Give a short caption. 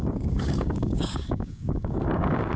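Wind buffeting the microphone: a loud, ragged, steady rumble.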